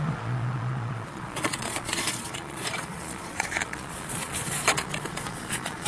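Card and paper hang tags being handled and turned over close to the microphone: a run of short crackles and rustles starting a little under one and a half seconds in. Before that, a low steady hum dips in pitch and stops about a second in.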